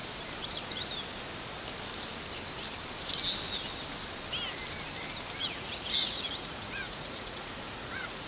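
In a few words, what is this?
insect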